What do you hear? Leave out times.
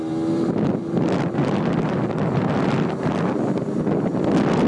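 Dirt bike engine running and revving while riding, its pitch climbing and dropping back again and again as the throttle opens and the gears change. Heavy wind buffeting on the moving phone's microphone sits over it.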